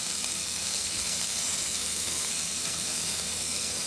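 Diced smoked pancetta sizzling steadily in a hot non-stick frying pan on medium heat.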